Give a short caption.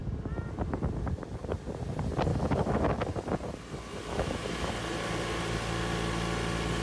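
Motorboat engine running under way, with wind buffeting the microphone and the rush of the churned-up wake.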